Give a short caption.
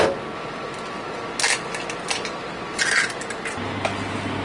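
Cooking sounds: a few sharp knocks and clinks.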